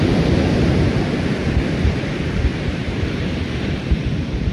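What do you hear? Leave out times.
Ocean surf washing onto a sandy beach.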